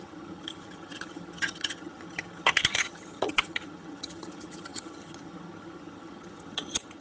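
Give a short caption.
Hard plastic clicking, knocking and rattling as a plastic LED camping lantern is handled and turned over on a table.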